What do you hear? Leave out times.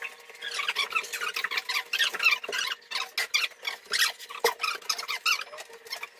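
Quick, repeated scraping and squeaking strokes of a trowel working cement-based tile adhesive (Bondex).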